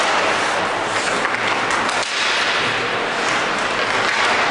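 Crowd noise in an ice hockey arena: a steady, dense wash of many voices and clapping with scattered sharp knocks, dipping briefly about two seconds in.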